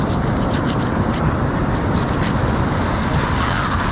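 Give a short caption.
Steady wash of surf on the beach.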